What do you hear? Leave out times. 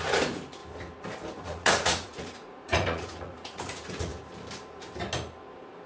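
Off-camera kitchen knocks and clatters.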